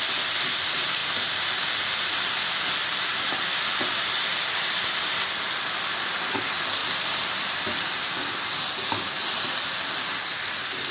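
Long beans, tempe and dried anchovies sizzling steadily as they stir-fry in a metal wok, with a few light scrapes and taps of a metal spatula against the pan.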